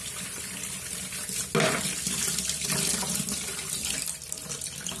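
Tap water running into a metal sink and splashing over a baby's milk bottle and sponge being rinsed under the stream, with one sharp knock a little under two seconds in.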